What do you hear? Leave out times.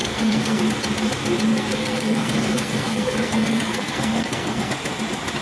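A motor running steadily, with a low, even hum.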